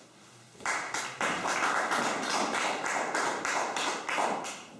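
Audience applauding, starting about half a second in and fading out near the end.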